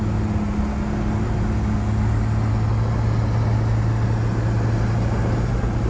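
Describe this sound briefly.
Heavy diesel earthmoving machinery at work.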